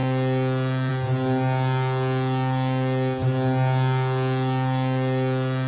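Colorado Avalanche goal horn sounding one long, deep, steady blast of several tones together. It wavers briefly about a second in and again near three and a half seconds.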